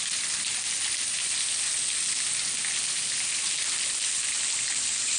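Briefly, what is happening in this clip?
Steady rush of water running over rocks into a pool, an even hiss that does not change, with faint wet crunching from an Asian small-clawed otter chewing a frog.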